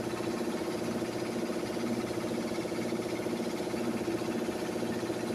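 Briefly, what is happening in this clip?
Posho mill grinding maize into flour, its machinery running with a steady drone and a regular pulsing beat.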